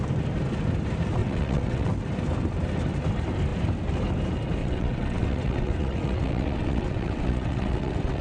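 Piper Cub's piston engine and propeller running steadily, heard loud from inside the small cabin while the aircraft is on a grass airfield.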